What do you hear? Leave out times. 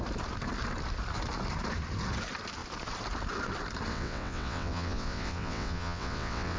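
Heavy wind buffeting a helmet-mounted action camera's microphone during a fast mountain bike descent, with the tyres crunching over loose stony dirt and the bike rattling over bumps.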